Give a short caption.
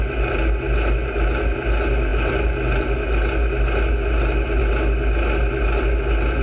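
Pulling tractor's engine running steadily at idle, heard close from the driver's seat as smoke rises from its single vertical stack.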